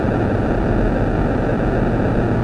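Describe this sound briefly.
Steady static-like hiss over a low hum, even and unchanging throughout.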